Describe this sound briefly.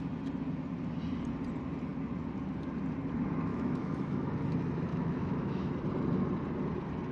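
Steady engine and tyre noise of a car driving at road speed, heard inside its cabin.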